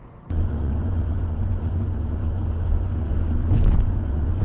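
Steady low drone of a car's engine and tyres heard from inside the cabin through a dashcam while driving, starting abruptly about half a second in.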